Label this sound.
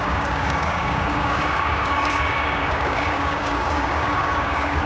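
diesel locomotive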